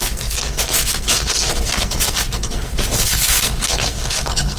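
A disposable pet pad rustling and crinkling in quick, irregular scrapes as a two-week-old kitten crawls and paws across it.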